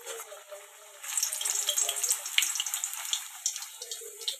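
A pea-stuffed kochuri deep-frying in hot oil: a steady sizzling hiss that grows louder about a second in, with a few sharp pops.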